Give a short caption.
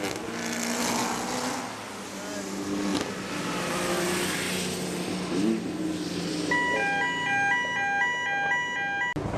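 Porsche Cayman GT4 flat-six engines running hard on track as the cars drive by. The pitch climbs and drops again and again through the gear changes.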